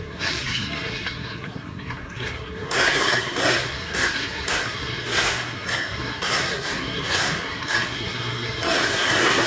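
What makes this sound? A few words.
jackhammer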